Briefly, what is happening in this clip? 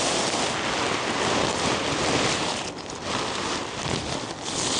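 Rustling of nylon hammock fabric and webbing straps being handled.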